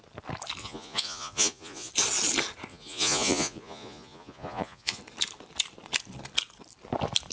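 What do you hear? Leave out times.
A person biting into and chewing meat off glazed ribs.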